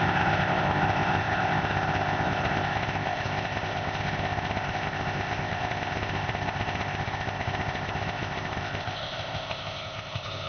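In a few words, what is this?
power tiller engine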